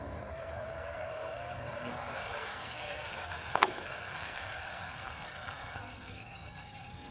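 Small electric motor and geared drivetrain of an MN99S 1:12 scale RC crawler running as it drives over dirt, with a whine that wavers in pitch. A single sharp click about three and a half seconds in.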